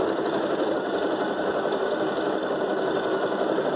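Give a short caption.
Brother FS101 computerized sewing machine sewing a decorative flower stitch.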